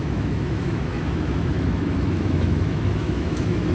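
Steady low rumble of nearby road traffic, with motor vehicle engines running. Near the end there is a brief high-pitched tone.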